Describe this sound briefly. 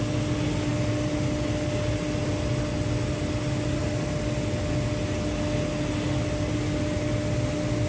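SCM Record 132 CNC machining centre at work: its spindle runs with a steady whine while a V-bit engraves lettering into a wooden board, over a constant machine hum and rush of noise.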